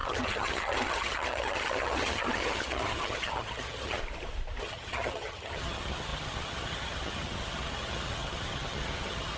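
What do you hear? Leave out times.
A rocky stream running.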